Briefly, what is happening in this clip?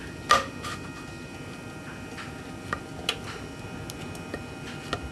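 Kitchen utensils clinking sharply a few times against a plate and pan.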